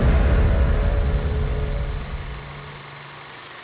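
Closing logo sting: a low rumbling swell with a faint held tone, fading out over about three seconds into a soft hiss.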